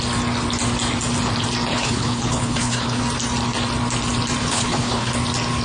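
Water running steadily down the glass panels of a wall-mounted water feature, with many small splashes, over a steady low hum.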